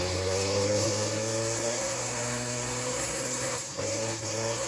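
Stihl KM 94 combi engine, a small two-stroke, freshly started from cold and running at high revs with the pitch creeping slowly upward. It dips and recovers about four seconds in, and the revs fall away near the end.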